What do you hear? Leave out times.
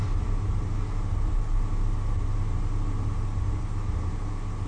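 Low, steady rumble with irregular surges and a faint hum above it, from pots of water heating on an electric hob.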